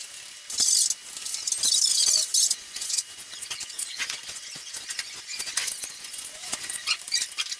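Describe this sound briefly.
Small clicks and taps of fingers handling small parts on a Phantom 4 drone's plastic body during a repair.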